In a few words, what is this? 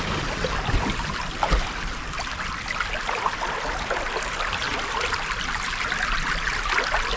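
stream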